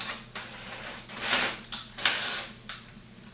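Cordless drill-driver running in several short bursts as it drives screws into a TV's power supply board.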